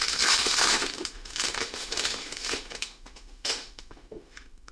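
Foil wrapper of a Donruss Optic basketball card pack crinkling as it is torn open and peeled back, loudest in the first second and dying away over about three seconds, with a few faint ticks near the end.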